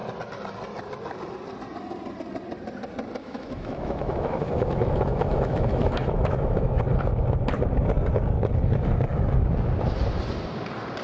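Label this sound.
skateboard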